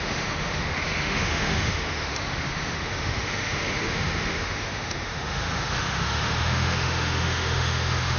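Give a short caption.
Vehicles of an oversized-load convoy, escort vans and the boat transporter, driving slowly past on a city street: engine hum over tyre and traffic noise.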